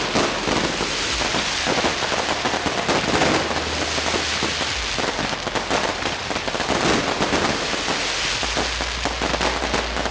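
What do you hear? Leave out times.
Fireworks display: a dense, continuous barrage of shells bursting and crackling, loud throughout. A low hum comes and goes underneath in several stretches.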